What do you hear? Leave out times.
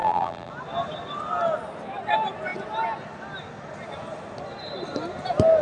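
Wrestling arena: voices shouting and calling from coaches and spectators.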